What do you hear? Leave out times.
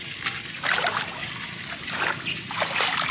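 Hands splashing and sloshing in shallow muddy water among grass, in irregular bursts, as someone gropes for crabs by hand.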